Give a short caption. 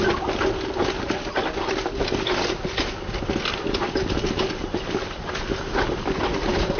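Bicycle being ridden over rough off-road ground: a steady hum with constant rattling and knocking from the bike and camera mount.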